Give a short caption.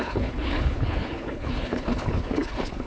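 Mountain bike rattling and knocking over a rough dirt trail while being ridden, a continuous irregular clatter of small impacts over wind and tyre noise.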